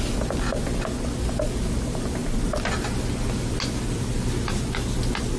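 Chalk being handled and then tapped against a chalkboard while writing: a string of short, irregular clicks. The sharpest click comes just before three and a half seconds in, when the chalk first meets the board, and a quicker run of clicks follows as the number is written.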